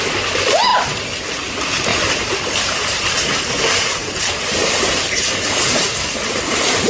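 Swimming-pool water splashing. A short, high rising cry comes about a second in, and a longer cry near the end rises and then holds steady.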